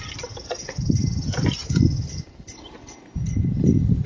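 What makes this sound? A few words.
rag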